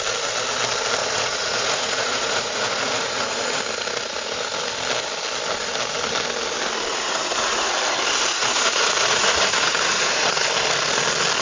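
Tomyvic 6-inch battery-powered mini chainsaw running steadily as its chain cuts through a log, a little louder in the last few seconds of the cut.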